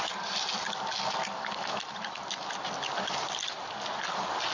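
Handling and walking noise on a handheld camera: irregular sharp clicks and taps over a steady rustling hiss.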